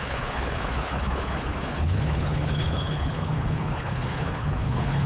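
Suburban street ambience: a motor vehicle's low engine hum comes in about one and a half seconds in and grows stronger near the end, over a steady background of traffic noise. Two short high tones sound briefly, one near the start and one about two and a half seconds in.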